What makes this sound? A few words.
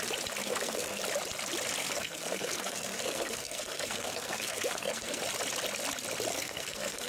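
fountain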